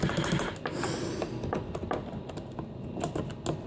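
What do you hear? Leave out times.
Typing on the Compaq LTE 5280 laptop's built-in keyboard.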